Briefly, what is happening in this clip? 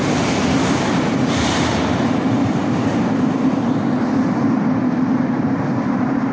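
Moscow Metro train of the 81-765 "Moskva" type pulling out of a station.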